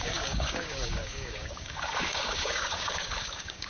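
A hooked silver carp splashing at the water's surface as it is played in close to the bank, over a steady low wind rumble on the microphone.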